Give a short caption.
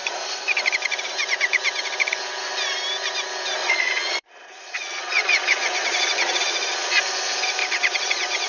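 Angle grinder fitted with a sanding disc, sanding a carved wooden panel. A steady motor whine runs under wavering high tones as the disc rubs across the wood.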